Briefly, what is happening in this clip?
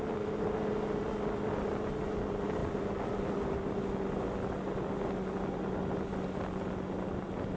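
Motorcycle engine running at a steady cruise.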